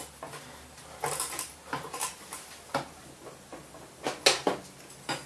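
Irregular light clicks, taps and rattles of hands working the engine cover loose on a Briggs & Stratton snowblower engine, with the sharpest knock about four and a half seconds in.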